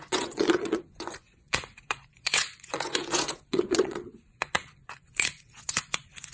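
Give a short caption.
Thin plates of dry soap snapped and crushed between the fingers: repeated spells of crisp crunching and cracking.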